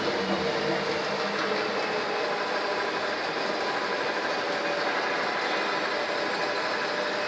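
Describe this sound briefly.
Pipe mill's circular cut-off saw running on a welded steel tube, over the steady noise of the mill.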